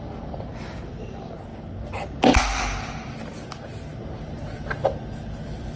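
Hard plastic DeWALT Tough Case being handled, with a sharp double plastic snap about two seconds in and a fainter click about four and a half seconds in.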